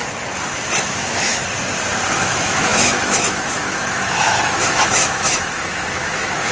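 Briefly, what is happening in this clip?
Water spray hissing against a car's front bumper and AC condenser while it is rinsed clean, with water splashing and dripping onto the wet ground. Brief louder bursts of hiss come and go.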